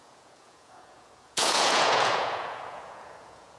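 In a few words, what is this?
pistol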